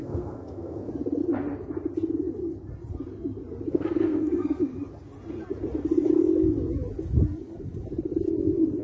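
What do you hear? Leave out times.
Kandahari pigeons cooing: low, throaty coos follow one another with only brief gaps.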